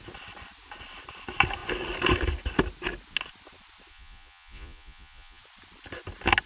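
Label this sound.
camera handling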